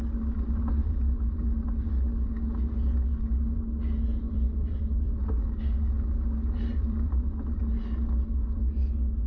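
A small motor running at an even speed, giving a constant hum over a heavy low rumble, with wind buffeting the microphone.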